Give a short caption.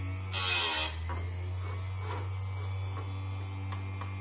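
Chicago Electric electric chain sharpener's motor humming steadily.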